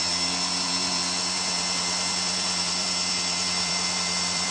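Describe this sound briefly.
Milwaukee table saw running steadily with a high motor whine while ripping a thin wooden drawer-organizer panel along the fence.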